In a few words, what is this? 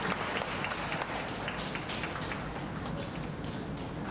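applause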